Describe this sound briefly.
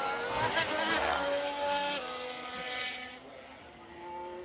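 A Formula 1 car's turbocharged V6 hybrid engine passing at speed into Turn 1. The engine note rises as the car nears.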